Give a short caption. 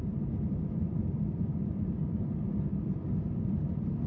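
Steady low cabin roar inside a British Airways Airbus A320, from its jet engines and the airflow over the fuselage, during the climb after takeoff, with a faint steady hum above it.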